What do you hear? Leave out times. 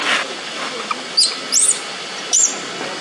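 Long-tailed macaque calls.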